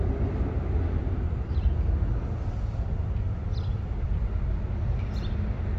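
Steady low outdoor rumble with a few short, high chirps of small birds, each a quick falling note, coming every second or two.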